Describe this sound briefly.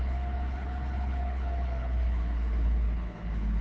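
Opel Astra H 1.7 CDTI diesel engine cold-starting after standing overnight: a few sharp clicks from the key and ignition.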